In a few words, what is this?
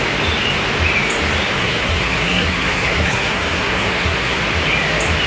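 ambient noise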